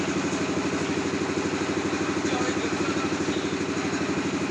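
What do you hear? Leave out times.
The sawmill's engine running steadily.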